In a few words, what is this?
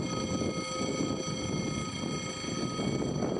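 train horn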